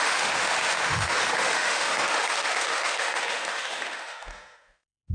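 Audience applauding, a dense patter of many hands clapping that fades out about four seconds in, followed near the end by a brief low thud.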